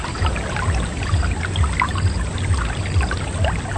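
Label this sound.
stream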